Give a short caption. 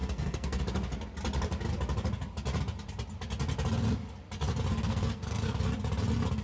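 Chevrolet COPO Camaro drag car's V8 running loud and choppy at low speed, with a few brief dips, as it creeps up onto a flatbed hauler.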